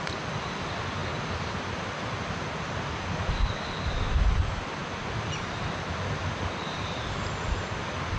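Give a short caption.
Steady outdoor background hiss.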